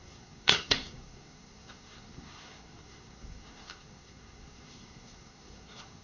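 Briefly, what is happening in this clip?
Mostly quiet handling on a cutting mat.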